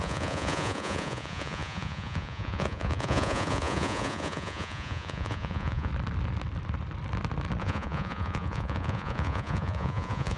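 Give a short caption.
Fireworks display in a dense barrage: aerial shells bursting in rapid, overlapping bangs with no gaps between them.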